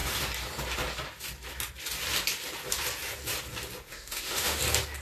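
Potting substrate poured from a plastic bag into a plastic trough planter: an irregular patter of falling soil mixed with rustling of the bag.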